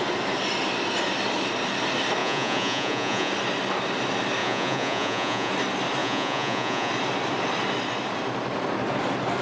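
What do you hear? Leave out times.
New York City subway train running through the station.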